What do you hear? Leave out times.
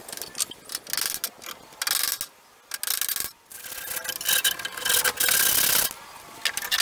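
Claw hammer driving nails into timber slats on a wooden frame: runs of quick, sharp strikes broken by short pauses.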